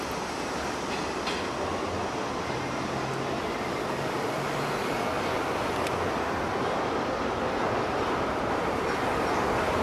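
New York City Subway 7 train running on the track, a steady rumble with wheels clicking over the rail joints, slowly growing louder toward the end.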